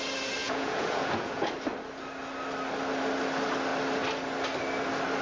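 Portable sawmill running: a steady engine hum under saw noise. A high whine cuts out about a second in, followed by a few sharp knocks.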